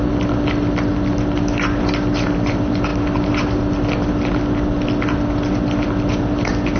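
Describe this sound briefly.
A cat eating wet food from a stainless steel bowl.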